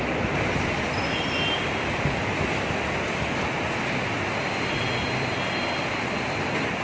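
Steady rushing background noise with no clear source, with a few faint, brief high tones above it.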